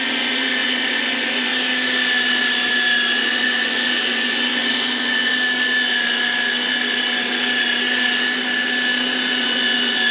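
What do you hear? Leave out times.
Electric meat grinder running continuously as vegetables are pushed through it: a steady motor whine whose pitch sags slightly now and then.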